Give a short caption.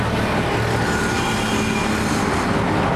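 Road traffic on a busy multi-lane road: a steady rumble of passing cars and motorcycles.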